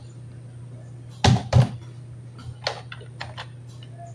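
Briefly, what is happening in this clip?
Computer keyboard being typed slowly, key by key.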